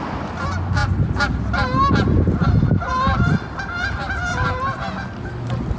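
A small flock of geese flying overhead, honking over and over in short repeated calls that trail off near the end. A low rumble rises under the calls in the middle.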